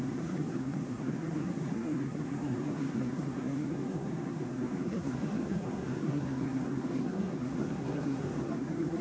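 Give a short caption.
Steady cabin noise inside a Boeing 737-300, a dense low hum from the CFM56-3 engines and the airflow.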